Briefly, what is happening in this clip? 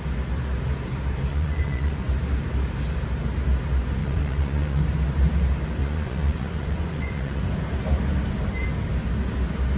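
Steady low rumble of an NJ Transit Comet passenger coach running on the rails, heard from inside the cabin.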